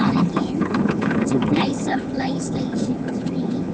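A child talking inside a moving car's cabin, over the car's steady running and road noise.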